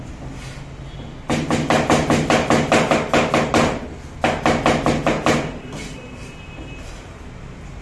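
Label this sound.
knife chopping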